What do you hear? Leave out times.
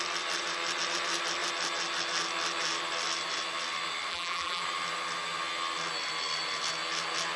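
Tricopter's electric motors and propellers buzzing steadily, picked up close by the microphone on board.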